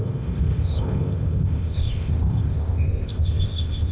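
Small birds chirping, with short downward-sweeping calls and a few brief whistles, over a steady low hum.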